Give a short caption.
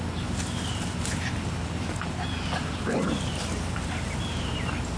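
Boxer puppy and English Mastiff play-fighting.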